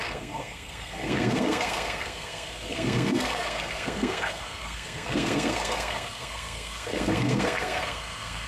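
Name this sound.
water splashing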